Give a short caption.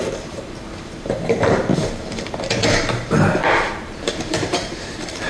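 Cardboard reel box being handled and opened on a wooden table.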